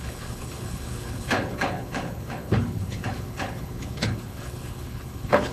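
Small plywood pieces knocking and clattering as they are handled and fitted together: a run of light wooden knocks for about three seconds, then a single louder knock near the end, over a steady low hum.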